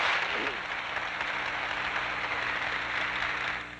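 Audience applauding, a dense steady clapping that dies away near the end.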